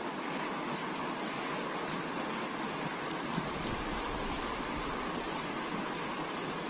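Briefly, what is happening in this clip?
River water rushing steadily, a continuous even hiss, with low rumbles of wind on the microphone now and then.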